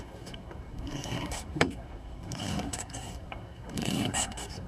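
Gaff rig throat halyard being hauled by hand through its blocks: about four pulls of rope rubbing through the sheaves, each about half a second long and spaced more than a second apart, with a sharp knock about two seconds in.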